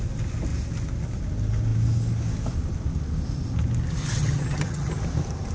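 Car cabin noise while driving slowly: a steady low engine and tyre rumble.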